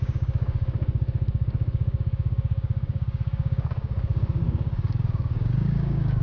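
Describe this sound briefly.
Motorcycle engine running steadily under way.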